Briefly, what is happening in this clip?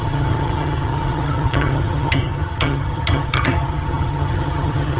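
Steady machine hum with a constant tone.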